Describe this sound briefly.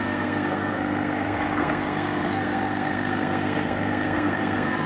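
An engine running at a steady idle, a constant-pitched drone that doesn't change, with a couple of faint knocks.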